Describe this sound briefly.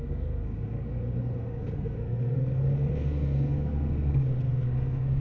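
Mercedes-Benz Citaro city bus's diesel engine pulling and building up speed.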